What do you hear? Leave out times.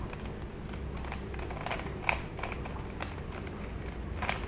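Plastic 3x3 Rubik's cube being twisted by hand: faint, irregular clicks and clacks as its layers turn.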